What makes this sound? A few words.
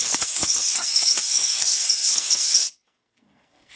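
air blow gun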